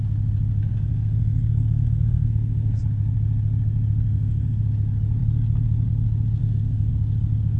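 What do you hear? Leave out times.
Steady low drone of a pickup truck towing a trailer at constant speed: engine and road noise, unchanging.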